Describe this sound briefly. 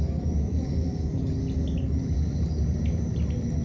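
Outdoor ambience.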